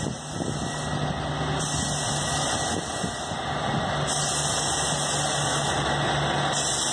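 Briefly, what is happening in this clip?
Class 150 Sprinter diesel multiple unit pulling away and passing close by, its underfloor diesel engines running steadily under power. The engine drone grows somewhat louder as the train goes past.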